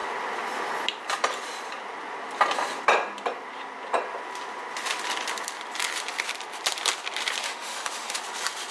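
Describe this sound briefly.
Wooden spatula stirring chunks of pork in a pot of simmering braising liquid, knocking and scraping against the pot.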